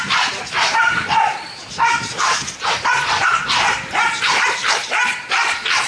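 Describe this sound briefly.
Protection-trained dogs barking repeatedly in quick, irregular volleys: guarding barks at a man moving in to attack the person they are protecting.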